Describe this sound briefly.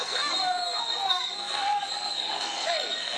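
Wrestling shoes squeaking on the mat in short rising and falling chirps as two wrestlers scramble, over indistinct voices in a large hall and a faint steady high whine.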